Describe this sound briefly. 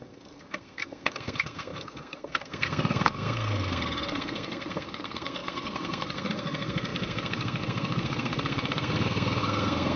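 A few clicks and knocks.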